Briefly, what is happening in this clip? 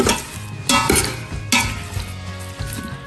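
Metal spoon stirring raw chicken, spinach, carrots and pumpkin in a stainless steel Instant Pot inner pot, with irregular sharp clinks of the spoon against the pot's side.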